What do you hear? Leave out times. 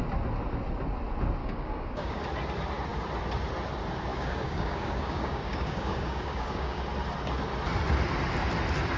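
Passenger train running along the line, heard from inside the carriage: a steady low rumble of wheels on the rails. A few abrupt changes in tone, where short clips are joined.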